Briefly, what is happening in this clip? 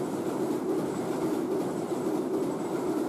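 Diesel locomotive hauling a passenger train through a station at speed without stopping.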